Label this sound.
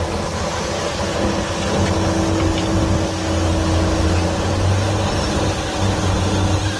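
engine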